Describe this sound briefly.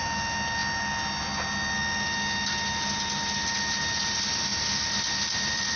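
Electric-hydraulic pump motor of a dump truck's bed hoist running with a steady whine, driving the hoist cylinder.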